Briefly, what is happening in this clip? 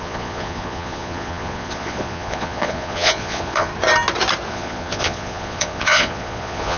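Steady sizzle of a steak cooking in a pan over a wood-burning camp stove.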